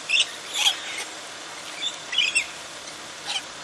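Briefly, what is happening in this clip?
Wild rosellas calling: about half a dozen short, high chirps and squawks, each separate and spread through.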